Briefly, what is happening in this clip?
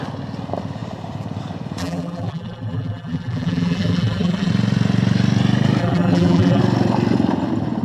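Off-road go-kart's small four-stroke engine running under throttle as the kart drives away over rough ground.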